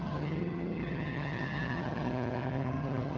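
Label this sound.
race car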